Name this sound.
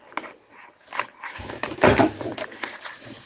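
cardboard box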